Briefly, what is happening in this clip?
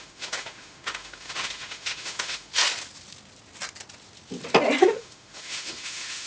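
Plastic cling film crinkling and crackling as it is pulled off the roll, wrapped around the belly and pressed smooth by hand, in dense, irregular crackles.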